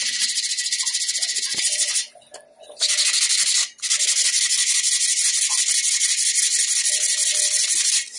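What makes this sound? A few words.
sanding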